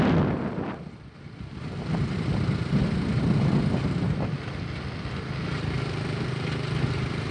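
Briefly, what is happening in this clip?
A motor vehicle's engine running at a steady cruising speed, a constant low hum, with wind gusting on the microphone now and then.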